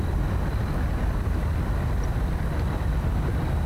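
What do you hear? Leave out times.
Steady low rumble of night-time city and riverside ambience, even throughout, with a faint thin high tone held above it.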